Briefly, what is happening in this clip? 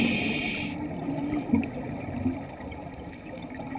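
Muffled water noise heard from inside an underwater camera housing.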